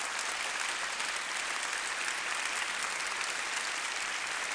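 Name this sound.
applause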